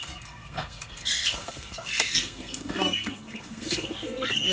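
Pigeons fluttering and shuffling in a wire-mesh coop, disturbed by a hand reaching in, with scattered rustles and knocks and a couple of short pigeon calls.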